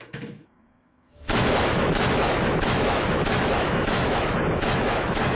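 Gunfire that breaks out suddenly about a second in: a loud, continuous barrage with stronger shots about three times a second.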